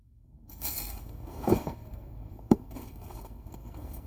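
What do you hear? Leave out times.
Car keys and a wallet being handled.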